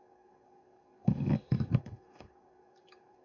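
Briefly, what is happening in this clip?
Clinks and knocks of a spoon and a glass hot-sauce bottle being handled.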